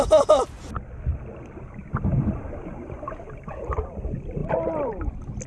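A short call at the start, then the sound turns suddenly muffled and dull, as if picked up through an underwater camera's housing: water sloshing with dull knocks, and a muffled voice about four and a half seconds in.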